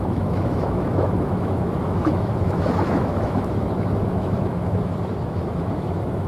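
Steady low drone of a large bulk carrier under way, with a hum and wind and water noise on top.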